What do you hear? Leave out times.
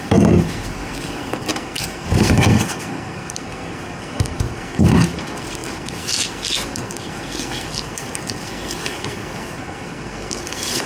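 Intermittent handling noises of jute filigree craft work: scattered short clicks, snips and rustles from jute twine, glue and small tools such as scissors and tweezers.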